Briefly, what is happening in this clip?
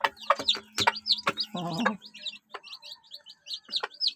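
Newly hatched chicks peeping over and over.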